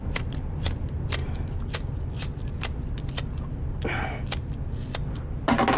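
Sharp single clicks, evenly spaced about two a second, then a louder rapid flurry of clicks near the end.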